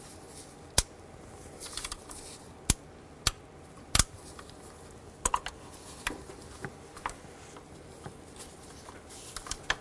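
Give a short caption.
Click-type torque wrench being worked on bolts set to 21 ft-lb: short runs of ratchet clicks, with single sharp clicks spread through as bolts reach torque.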